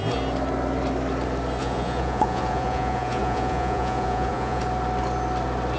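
JCB mini excavator's diesel engine starting up and running steadily. A single sharp clank about two and a half seconds in, after which a thin steady whine sits over the engine as the hydraulics move the boom and auger.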